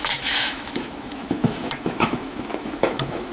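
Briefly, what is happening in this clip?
Staffordshire bull terriers playing with plush toys: scattered small clicks and scuffs.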